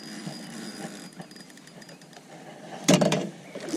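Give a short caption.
Splashing and knocking as a hooked pike is fought alongside a kayak.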